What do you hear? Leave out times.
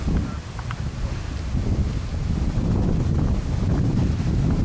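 Wind buffeting the microphone in uneven gusts.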